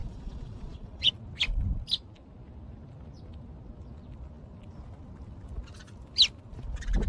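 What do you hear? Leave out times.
Short, sharp bird chirps.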